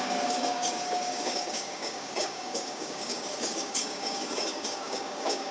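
Electric multiple unit passing close by at low speed: wheels clattering over rail joints with irregular sharp clicks, over a steady whine.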